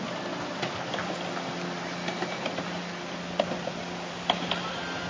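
Riding a chairlift: a steady low hum from the moving lift that grows stronger about one and a half seconds in, with scattered sharp clicks and ticks, the loudest near the end.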